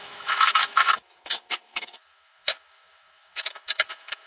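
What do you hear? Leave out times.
Hand tools being handled on a workbench.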